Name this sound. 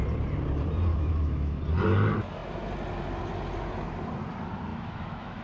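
car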